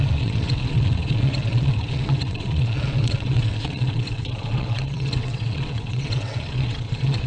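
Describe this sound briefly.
Steady rumbling road and drivetrain noise of a bicycle climbing on tarmac, picked up by a camera mounted on the bike.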